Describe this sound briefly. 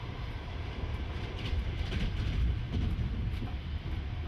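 Train running, heard from inside a carriage.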